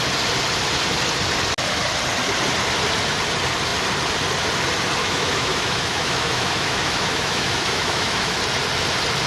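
Steady, even rushing noise with no distinct events; it cuts out for an instant about one and a half seconds in.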